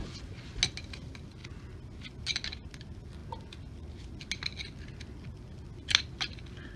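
Light, scattered metallic clicks and clinks from a new brake caliper being handled and a small pick working at its banjo-fitting port, prying off the brass sealing washers. The sharpest click comes near the end.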